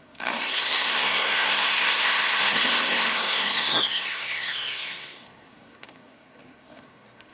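Electric drill boring a hole through a clear acrylic sheet into a plastic crate lid. The motor whine climbs as the drill starts, holds steady, then falls away over about two seconds as the motor winds down.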